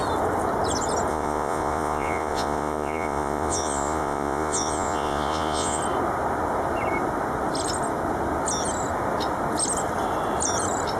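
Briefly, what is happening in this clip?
American robin singing.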